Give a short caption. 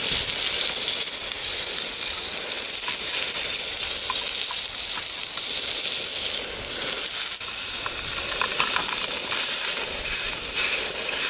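Chicken breast frying in a small frying pan, a steady sizzle, with the frequent knocks and scrapes of metal tongs against the pan as the meat is turned and pressed.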